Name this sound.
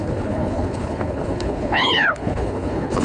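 human voice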